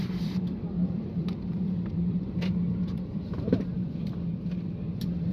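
Steady low hum in the cabin of an Airbus A320-214 parked at the gate before engine start. A short rustle comes at the start and light clicks run through it as the seat-back safety card is pulled out and handled.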